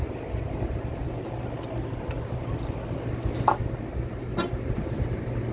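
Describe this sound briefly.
Steady low machine hum, with a few sharp knocks from the demolition site.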